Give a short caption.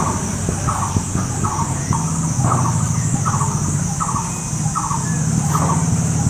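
Crickets chirring steadily.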